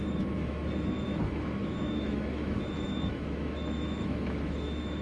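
Excavator diesel engine running, heard from inside the cab while digging, with a high-pitched warning alarm beeping about once a second throughout.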